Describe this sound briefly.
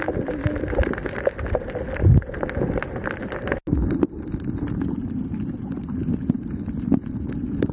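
Underwater sound picked up by a camera held below the surface: muffled rushing and sloshing of water with a steady hiss.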